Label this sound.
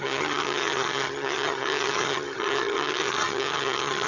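car engine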